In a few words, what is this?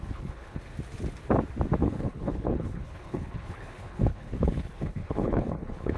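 wind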